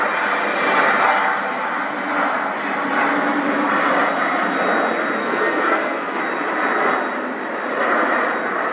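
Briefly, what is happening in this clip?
Embraer E190 twin-turbofan airliner at takeoff power on its takeoff roll.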